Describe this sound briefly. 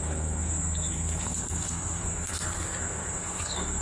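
Steady high-pitched insect drone, with short falling bird chirps scattered through.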